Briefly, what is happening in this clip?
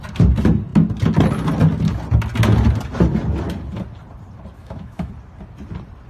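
A red plastic bucket being knocked, bitten and pushed around a pickup truck's bed by a Rottweiler.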